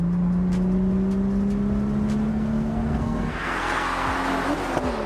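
Car engine pulling under acceleration, heard from inside the cabin, its note rising steadily. About three and a half seconds in it gives way to a car passing close by outside: a rush of tyre and wind noise, with the engine note dropping as the car goes away.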